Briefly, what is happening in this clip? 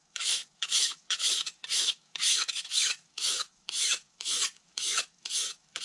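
Dremel rotary tool running at low speed with a solid carbide upcut spiral bit, grinding the edge of a phenolic template in repeated bursts.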